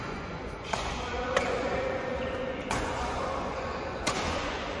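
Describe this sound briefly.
Badminton rackets striking a shuttlecock during a doubles rally in an indoor hall.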